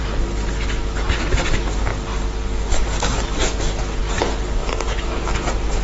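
Crochet hook working thick T-shirt yarn through stitches: soft, irregular scratching and rustling of hook and yarn, one scratch louder about three seconds in.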